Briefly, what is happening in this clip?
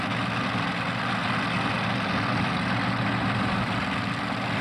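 Pulling tractor's engine running steadily.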